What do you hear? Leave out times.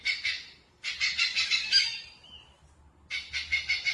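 Bird calls.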